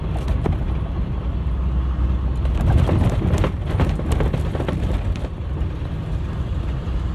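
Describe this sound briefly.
Converted school bus driving over a rutted dirt road: a steady engine and tyre rumble, with rattles and knocks as it jolts over bumps.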